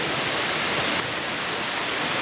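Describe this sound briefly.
Heavy rain pouring steadily onto leaves and paving.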